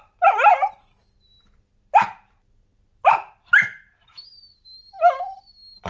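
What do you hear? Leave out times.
Dachshunds barking: about nine short, sharp single barks at uneven intervals.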